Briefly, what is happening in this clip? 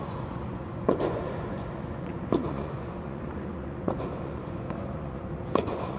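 Tennis rally.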